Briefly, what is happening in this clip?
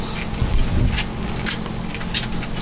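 A dry iron sliding back and forth over a tea towel laid on a rexine-covered board, with scuffing, rustling and small clicks of cloth and covering.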